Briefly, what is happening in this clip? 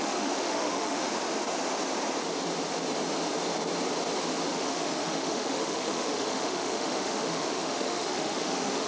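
Loud, steady machinery noise of a ship's engine room: the steam turbo-electric plant of the liner Canberra running, an even rushing din with no distinct beat or tone.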